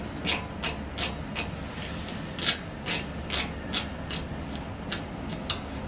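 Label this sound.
air regulator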